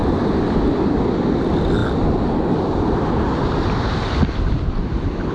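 Ocean surf washing up the beach, with heavy wind noise on the microphone.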